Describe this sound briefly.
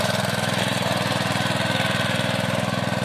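The Honda GX petrol engine of a Meccanica Benassi BL-105 walk-behind tiller runs steadily under load while the machine pulls a ridging plough through the soil to open a furrow.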